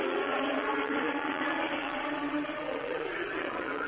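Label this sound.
race car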